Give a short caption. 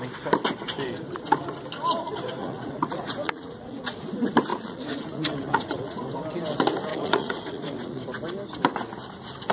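Sharp cracks of a hard frontón ball (pelota dura) hit by gloved hands and striking the concrete wall, coming at irregular intervals through a rally, over the steady chatter of spectators' voices.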